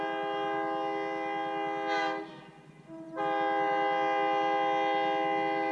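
Diesel locomotive air horn sounding two long blasts of a held chord from an approaching train, each about three seconds long with a short break between them.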